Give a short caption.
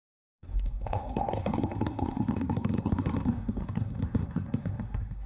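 Countertop blender running at speed, a steady motor drone with the contents churning and rattling in the jar.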